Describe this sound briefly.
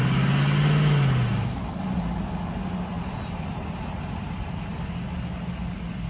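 Ford Excursion's turbo-diesel V8 pulling under throttle, heard from inside the cab.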